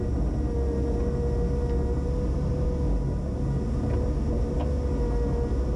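Linde H20 EVO forklift engine running steadily, with a steady whine over the engine note.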